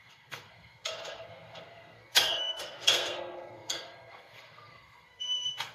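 Satellite finder meter giving short high beeps, one about two seconds in and a longer one about five seconds in, as the dish is swept across the sky in search of a satellite's signal. Knocks and scrapes from the dish and its pole mount being moved by hand come through between them, the loudest near the first beep.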